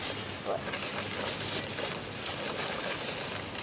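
Soft, irregular rustling of a Trek Light Compact nylon hammock as the person lying in it shifts and reaches up to grip its edge.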